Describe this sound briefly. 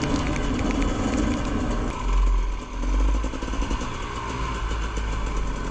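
2016 KTM EXC 250 two-stroke dirt bike engine revving up and down as it is ridden over a rough trail, the pitch rising and falling repeatedly with the throttle. Wind rumbles on the helmet camera's microphone.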